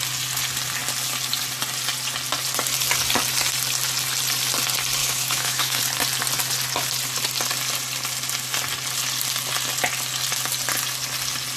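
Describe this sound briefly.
Whole mackerel scad (galunggong) pan-frying in hot oil in a stainless steel pot.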